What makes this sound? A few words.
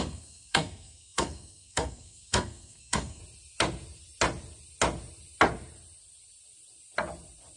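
hammer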